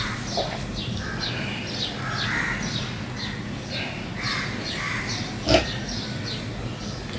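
Birds chirping and calling over and over in short, falling notes, with one sharp knock about five and a half seconds in.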